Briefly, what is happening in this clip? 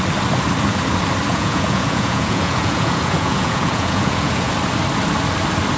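Muddy water pouring steadily in several thin falls over an earth bank into a pool, an even rushing with no change in level.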